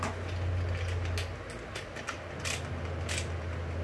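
Skateboard and hand tools being handled while a truck is bolted on: a few sharp clicks and taps over a steady low hum.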